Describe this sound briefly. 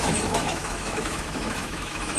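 Diesel engines of a tractor and a JCB backhoe loader running while the backhoe loads soil into the tractor trolley.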